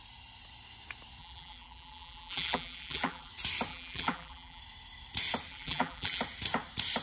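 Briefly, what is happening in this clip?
Compressed air hissing steadily from the range modulator valve on an Eaton Fuller ten-speed transmission top plate.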